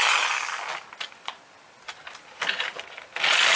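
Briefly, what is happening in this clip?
Corded reciprocating saw cutting through plywood to finish a circular-saw cut.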